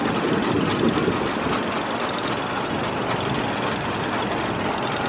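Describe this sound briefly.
Philadelphia Toboggan Coasters wooden roller coaster train running along its track, a steady rumble mixed with passing road traffic.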